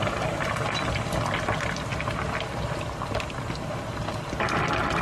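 Tteokbokki sauce with vegetables and rice cakes simmering in a wok, bubbling with many small pops, while a spatula stirs it. The bubbling grows clearly louder near the end.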